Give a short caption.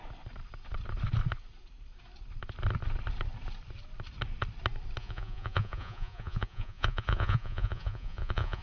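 Santa Cruz Nomad full-suspension mountain bike descending a rough dirt singletrack: tyres rolling over dirt and loose stones, with constant irregular rattling and clicking from the bike over a steady low rumble of wind on the microphone.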